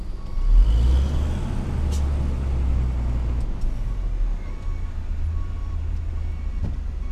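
Dump truck's diesel engine running, heard from inside the cab as it reverses to unload, with its reversing beeper sounding steadily at under two beeps a second. The engine is louder from about a half to three and a half seconds in, and a short sharp noise comes near the end.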